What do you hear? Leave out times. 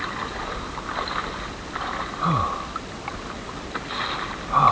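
Small waves lapping and sloshing against a camera at the water surface.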